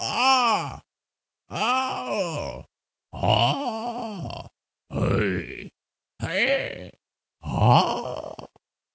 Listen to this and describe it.
A man who wants to teach you the old skill of using a sword... If only he could find one...